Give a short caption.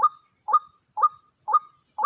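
White-breasted waterhen (ruak-ruak) calling.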